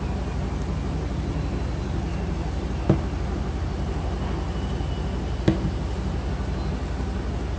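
Steady low hum under two sharp clicks about three and five and a half seconds in, as a Canon 50mm lens with a Viltrox EF-E adapter and lens hood is handled.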